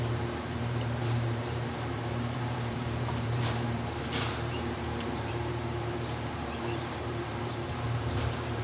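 A steady low mechanical hum over a faint hiss, with a few short clicks, the clearest about three and a half and four and a half seconds in.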